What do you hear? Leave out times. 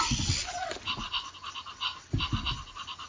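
Small electric motors of a Zoomer robot dog whirring as the toy drives about, in a fast, evenly pulsing pattern, with a few soft knocks.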